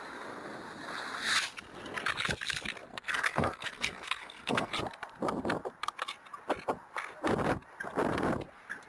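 Wind buffeting a small onboard rocket camera's microphone as the model rocket tips over at its peak and starts down. A steady rushing hiss gives way, about a second in, to irregular loud gusts.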